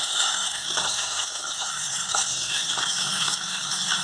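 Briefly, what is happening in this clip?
Turmeric-coated hard-boiled eggs frying in hot oil in a kadai.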